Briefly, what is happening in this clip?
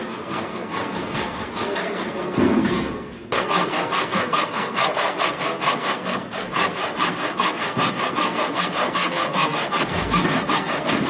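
A handsaw crosscutting a squared timber beam by hand, in quick, even back-and-forth strokes. The sawing breaks off and picks up again a few times.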